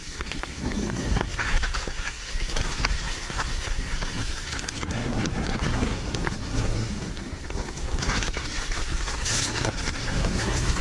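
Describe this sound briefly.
A YT Capra enduro mountain bike riding fast down a rocky dirt trail, heard through a GoPro's microphone: wind rushing over the mic, tyres crunching on loose stones and the bike rattling and knocking over bumps.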